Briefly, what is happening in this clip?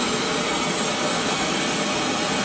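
Visaton BG 20 full-range speaker with tweeter dome playing a steady test noise for a frequency-response measurement: an even hiss with little deep bass.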